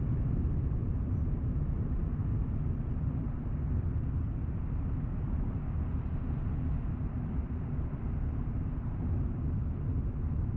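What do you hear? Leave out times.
Steady road noise of a car being driven, tyres and engine together.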